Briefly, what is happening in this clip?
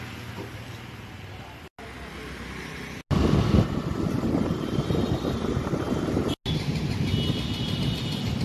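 Steady outdoor background noise of a busy town street, with vehicle noise and a low hum, growing louder.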